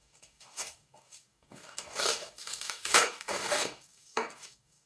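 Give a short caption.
Cardboard box and its packaging opened by hand.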